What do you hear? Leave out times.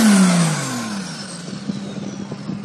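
Diesel Mercedes saloon's engine held at steady revs.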